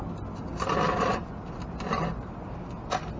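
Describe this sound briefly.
Rummaging through discarded items in a dumpster.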